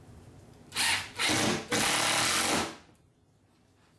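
Cordless drill driving a screw into cement board over plywood, in three bursts: two short ones about a second in, then a longer run of about a second that stops sharply near the three-second mark.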